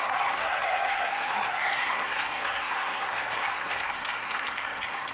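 A large theatre audience applauding, a dense patter of many hands clapping that gradually dies away toward the end.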